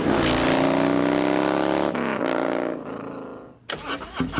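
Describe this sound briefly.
Harley-Davidson Milwaukee-Eight V-twin, bored out to 128 cubic inches with a 492 cam, running through D&D Big Bore exhaust. First it accelerates hard away through several gears, the pitch climbing and dropping back at each shift.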